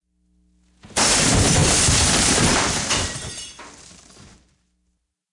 Accident fall drop topple
breaking, crash, dropping, fall, topple